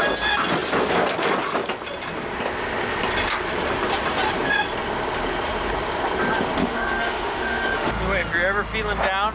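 Heavy diesel engine running, with occasional sharp clanks over it and people's voices near the end.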